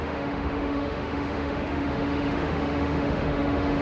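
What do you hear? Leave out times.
Jet engine noise from a Boeing 737-800 rolling slowly on the runway: a steady rushing noise with a held hum underneath, growing gradually louder.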